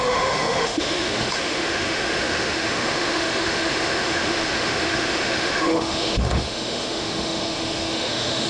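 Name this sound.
vacuum cleaner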